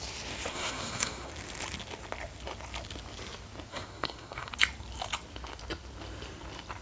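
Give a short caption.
A person chewing a mouthful of rice, sambal and raw leafy greens close to a clip-on microphone.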